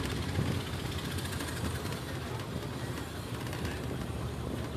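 Vintage open car driving slowly, heard from the driver's seat: the engine runs steadily, with road and wind noise.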